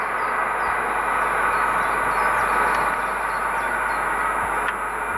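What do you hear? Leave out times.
Freightliner Class 66 diesel locomotive, with its EMD two-stroke V12 engine, running steadily as it approaches hauling a container train, mixed with the even rumble of wheels on rail.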